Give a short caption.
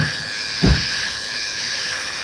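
Electric hair clipper buzzing steadily and faintly as it shaves a woman's head bald.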